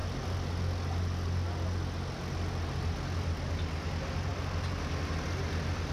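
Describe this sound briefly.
Turbocharged diesel engine of a pro stock pulling tractor running hard and loud under load.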